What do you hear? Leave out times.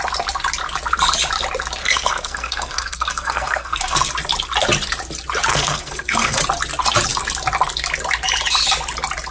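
Kitchen tap water running steadily into a stainless steel bowl and sink, with irregular splashing as a small parrot bathes in the stream.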